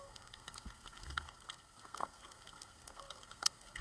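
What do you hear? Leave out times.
Underwater sound picked up by a submerged camera: scattered sharp clicks and crackles.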